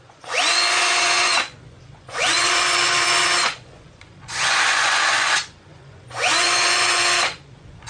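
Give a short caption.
Bosch 10.8 V cordless drill/drivers.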